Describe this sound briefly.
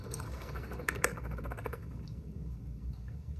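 A long-haired hamster gnawing and scratching at the edge of a gap: faint small clicks throughout, with two spells of rapid, scratchy clicking.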